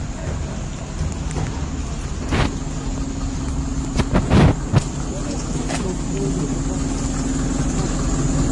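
A motor vehicle engine idling steadily, with one sharp knock about two and a half seconds in and a quick run of four louder knocks around the middle.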